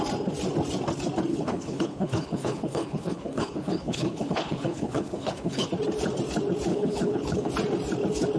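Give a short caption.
Industrial forging power hammer striking a red-hot steel billet over and over, a quick, unbroken run of heavy blows over the steady running noise of the machine.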